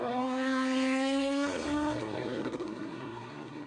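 Motorcycle engine accelerating under load, its note climbing slowly. It is loudest about a second in, then the throttle eases and the note settles a little quieter.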